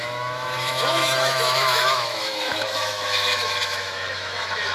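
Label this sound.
motorcycle engine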